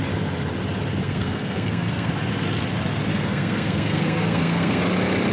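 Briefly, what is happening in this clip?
Lifted Suzuki Samurai's engine running under load in deep mud, its note holding, dipping and climbing again as the tires churn.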